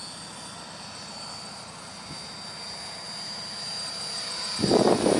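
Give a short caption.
Electric Belt-CP RC helicopter in flight: a steady high motor-and-rotor whine that wavers slightly in pitch, over wind noise.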